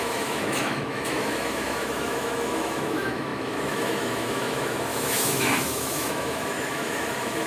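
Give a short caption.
Wide-format flex banner inkjet printer running: a steady mechanical whir.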